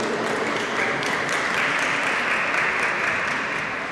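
Audience applauding, a dense patter of hand claps that fades away near the end.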